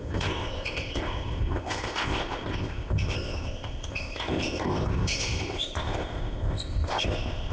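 Badminton play in a large wooden-floored sports hall: sharp racquet strikes on shuttlecocks and thudding footfalls at irregular intervals, with short high sneaker squeaks on the court floor between them.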